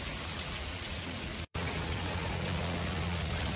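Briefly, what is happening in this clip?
Heavy rain pouring onto a flooded street, a steady dense hiss of drops hitting standing water.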